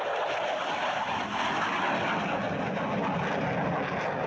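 F-16 Fighting Falcon jet fighter flying past, its single jet engine a loud steady rush that sinks lower in pitch in the later seconds as the jet moves away.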